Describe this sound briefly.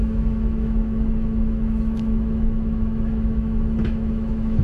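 Steady electrical hum and low rumble inside a Bombardier M5000 tram standing at a stop, with a few faint clicks.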